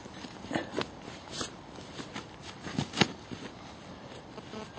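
Dry leaf litter and a nylon tarp rustling and crackling as the tarp's edge is handled, with a few short, sharp crackles, the loudest about three seconds in.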